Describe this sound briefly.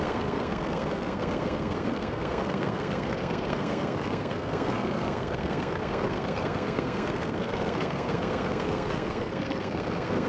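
Motorcycle riding at a steady speed, its engine and tyres running under a constant rush of wind on the microphone.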